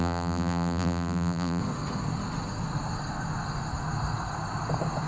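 Crickets chirping in a steady, high-pitched chorus.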